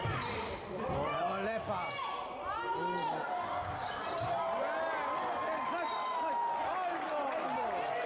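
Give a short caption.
Basketball bouncing on a hardwood gym floor during live play, with many short sharp strikes and shouting voices echoing around a large sports hall.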